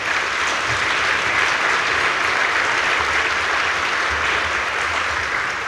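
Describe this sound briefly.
Audience applauding.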